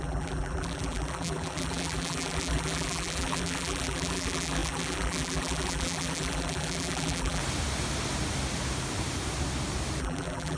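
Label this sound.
ambient noise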